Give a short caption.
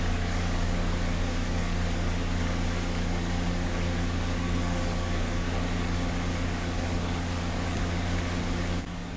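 Steady low mechanical hum, like a fan or motor running, with a couple of faint ticks.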